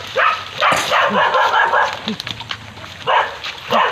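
A dog barking repeatedly: a quick run of barks about a second in and another run near the end.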